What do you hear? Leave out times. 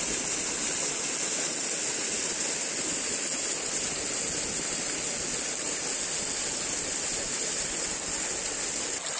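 Water rushing and splashing over rocks in a small waterfall, a steady rush.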